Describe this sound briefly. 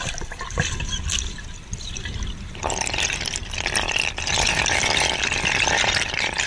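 Underwater spearfishing on a dusky grouper.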